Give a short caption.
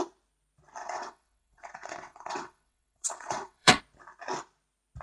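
A hairbrush dragged through long hair close to the microphone.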